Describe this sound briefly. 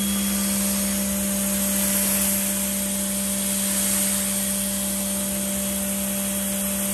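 Electric pressure washer running while it sprays a water rinse over a car's hood: a steady motor-and-pump hum over the hiss of the spray.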